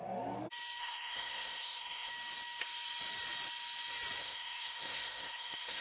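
A short rising hum, then from about a second and a half in a JET drum sander and its dust collector running loud and steady with a high whine. A glued-up wooden panel is being fed through to level it.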